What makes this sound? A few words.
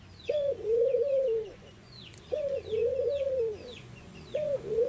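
dove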